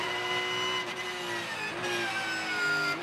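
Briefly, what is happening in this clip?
Porsche 911 GT3 Cup (992) race car's 4.0-litre flat-six, heard from inside the cockpit while lapping. The engine note climbs under acceleration and falls as the car brakes and downshifts for slower corners.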